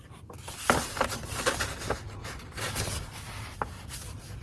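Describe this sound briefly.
Paper being handled: a printed card rustling and crinkling between the fingers, with scattered sharp little clicks.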